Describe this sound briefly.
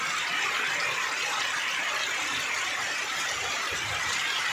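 Heavy rain pouring steadily onto trees, leaves and grass, a dense, even patter with no let-up.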